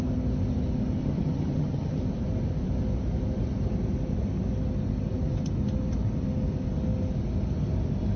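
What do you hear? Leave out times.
Steady low rumble of a jet airliner in flight, its engines and airflow heard inside the passenger cabin, with a faint even hum under it.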